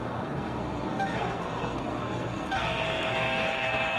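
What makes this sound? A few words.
model train horn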